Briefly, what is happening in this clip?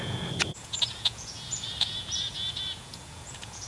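A small songbird calling.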